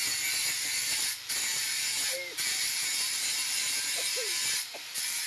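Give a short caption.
Handheld angle grinder grinding a steel knife blade: a loud, rasping hiss cut by many brief breaks as the blade comes off the disc.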